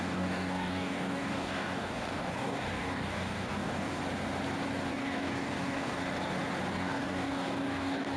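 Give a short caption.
Steady low drone of the Ocean Arrow high-speed car ferry's machinery, heard inside its passenger cabin, with a couple of held hum tones.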